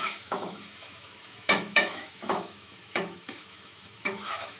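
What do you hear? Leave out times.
Spatula stirring and scraping a thick onion-and-spice masala paste frying in mustard oil in a non-stick kadhai: irregular scrapes over a faint sizzle, with a few sharper knocks of the spatula against the pan.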